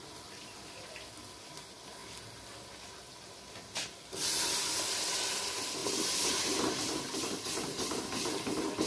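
Water poured into a metal pot of hot fried garlic-and-spice masala bursts into a loud hiss of steam and sizzling about four and a half seconds in, easing off gradually. Before that, only the faint sizzle of the frying masala.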